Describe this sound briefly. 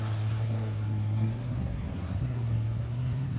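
Off-road vehicle engine running at steady revs under load.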